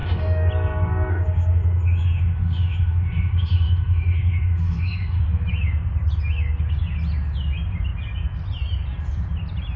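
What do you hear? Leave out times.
Freight train's diesel locomotives giving a steady low rumble.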